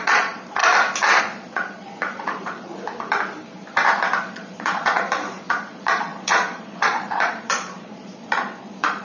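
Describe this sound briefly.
Metal spoon clinking and scraping against a plate while stirring a soft, sticky bait dough.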